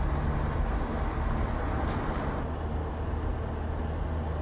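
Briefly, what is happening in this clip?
A car driving: a steady low engine hum under tyre and road noise that slowly grows louder.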